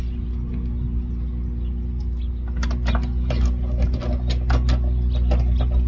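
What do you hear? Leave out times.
Ratchet wrench clicking in quick runs as the wheel nuts are worked off, with scattered tool clicks and knocks. Under it a steady low hum runs.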